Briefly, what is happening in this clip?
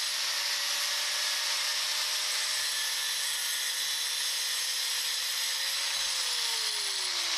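Angle grinder cutting through square steel tube with a 1 mm Flexovit abrasive cut-off wheel: a steady high motor whine over the hiss of the cut.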